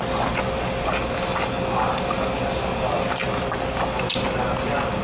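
A person eating: chewing, with a few sharp clicks of chopsticks against dishes, over a steady background hum.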